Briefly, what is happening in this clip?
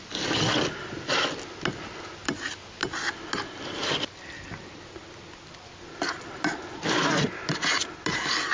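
A knife scraping and clicking against a pan and its pastry, in irregular strokes.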